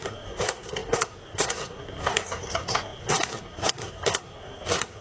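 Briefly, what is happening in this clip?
Cobbler's heavy shoe-stitching machine working a shoe stitch by stitch.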